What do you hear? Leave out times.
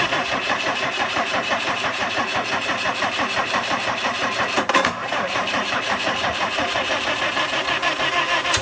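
Cummins diesel engine running on a test run, loud and rough-edged throughout.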